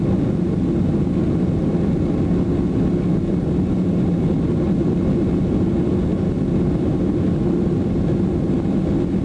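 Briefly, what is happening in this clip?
Inside the cabin of a Boeing 767-300ER rolling on the ground: a loud, steady rumble of jet engines and wheels, heard from a window seat over the wing.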